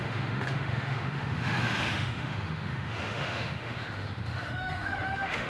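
A rooster crowing: one long held call near the end, over a low steady hum.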